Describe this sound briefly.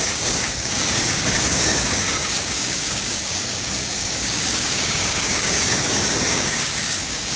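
Jet of water from a hose spraying onto a crystal-covered car grille and the turf around it, a steady hiss of spray.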